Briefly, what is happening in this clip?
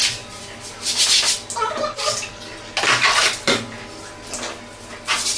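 Hand scrub brush scrubbing a tiled bathroom floor in long stretches of quick back-and-forth strokes, broken by short pauses.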